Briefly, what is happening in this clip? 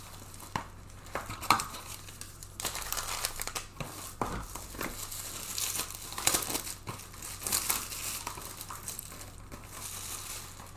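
Plastic shrink-wrap being torn and crumpled off trading-card hobby boxes: irregular crinkling and tearing with many sharp crackles.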